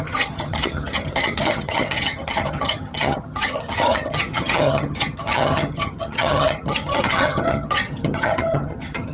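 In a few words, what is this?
clicking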